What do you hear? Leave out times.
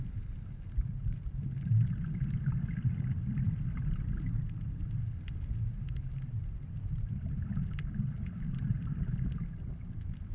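Muffled underwater rumble and water noise, swelling and easing.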